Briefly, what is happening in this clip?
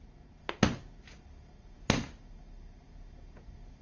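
Knife strikes on a rubber foot prop stuffed with wet socks and wrapped in wet newspaper, a foley stand-in for a blade hitting flesh. A few soft taps come first.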